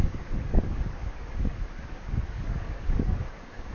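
Low rumbling microphone noise, like wind or breath on the mic, with a few faint short knocks and no speech.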